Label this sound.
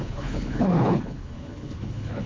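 windscreen wiper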